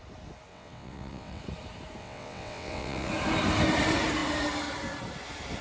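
GB Railfreight Class 66 diesel locomotive (EMD two-stroke V12) passing close by. Its engine note and rumble grow louder to a peak about three and a half seconds in, then fade as it moves away.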